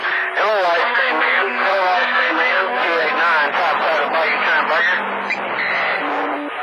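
CB radio receiving distant skip stations on channel 28: several garbled voices over the radio, overlapping one another, with steady low tones running underneath.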